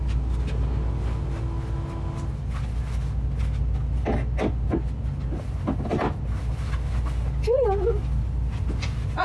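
Hard plastic knocks and clicks as mannequin parts are handled while a jacket is fitted, a few spaced over a couple of seconds around the middle, over a steady low hum. Near the end comes a short whine that bends in pitch.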